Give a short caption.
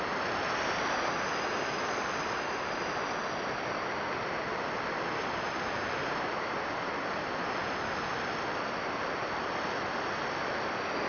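Sound from the onboard camera of a Multiplex Cularis electric RC motor glider in flight: steady wind rush over the airframe, with the high whine of its electric motor rising and falling in pitch several times as the throttle changes.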